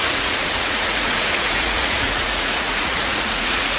via Oidio, Parabiago, Temporale estivo
Un temporale estivo rinfresca un caldo pomeriggio di agosto
Parabiago Milan, Italy, 15 August 2007, 11:30